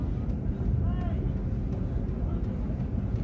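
Car interior noise: a steady low rumble of engine and tyres as the car rolls slowly, with a brief faint voice about half a second in.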